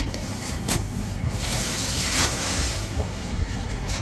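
A knife cutting and scraping the plastic shrink wrap on a smartphone box, a hissing scrape with a few light clicks and taps of the blade and box.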